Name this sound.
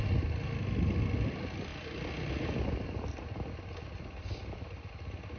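motorcycle engine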